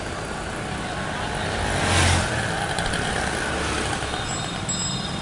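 Steady low background hum and hiss of an open-air setting, with a brief louder whoosh about one and a half seconds in and faint high tones near the end.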